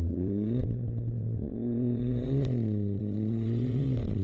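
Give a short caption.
Exhaust of a 2024 Maserati GranTurismo Modena's twin-turbo 3-litre Nettuno V6 under way, heard at the tailpipes. The engine note climbs and falls in pitch over and over as the car accelerates and changes gear.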